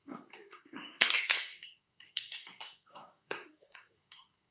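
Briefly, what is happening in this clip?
Cooked lobster shell cracking and crunching as it is pulled apart by hand.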